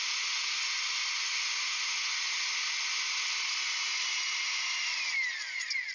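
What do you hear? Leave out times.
Electric motor drive of a homemade auger drilling rig running steadily while boring into clay, with a steady whine.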